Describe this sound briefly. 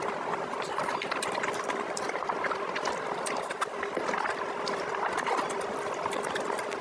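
Close-miked chewing and lip-smacking of curry-soaked meat and rice eaten by hand: an irregular run of wet smacks and mouth clicks.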